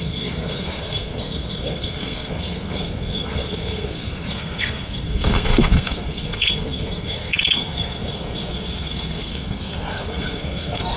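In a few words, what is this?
bulbul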